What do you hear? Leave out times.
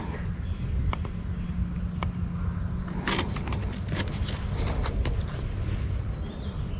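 A chorus of insects holding one steady high-pitched trill, over a low rumble, with a few light clicks and rustles from handling the fish and scale.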